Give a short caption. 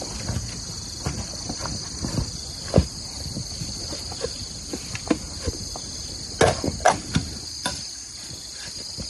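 Six sharp knocks.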